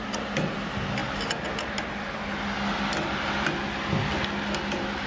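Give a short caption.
Ravioli-making machine running with a steady hum as it extrudes a tube of dough, with sharp metallic clicks from a hook spanner knocking against the steel nozzle.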